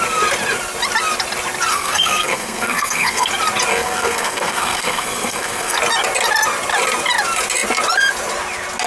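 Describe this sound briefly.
Hands working wire splices and tape at an overhead junction box: rustling, clicks and crackles.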